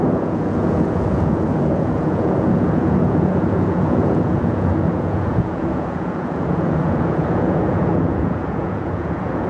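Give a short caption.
Emirates Airbus A380's four jet engines at climb power as it passes overhead.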